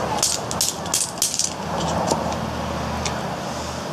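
Fire piston struck several times with the flat of the hand, about four sharp pops in quick succession in the first second and a half, each one driving the plunger into the cylinder to heat the air and light a piece of tinder cord in the tip.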